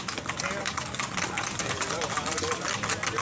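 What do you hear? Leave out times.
Rapid hoofbeats of several gaited horses clip-clopping on a paved road, with a steady engine hum underneath.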